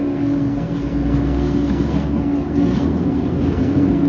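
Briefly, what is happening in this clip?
Seoul Metro 2000-series subway train with GEC chopper control pulling away and gathering speed: a steady hum from the traction equipment over a low wheel-and-rail rumble that grows louder.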